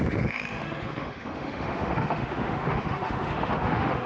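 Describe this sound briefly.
Wind rushing over the microphone of a moving motorcycle, mixed with road and engine noise.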